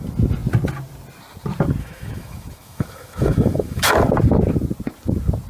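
Scattered knocks and handling sounds, with one loud, hissy burst about three and a half seconds in.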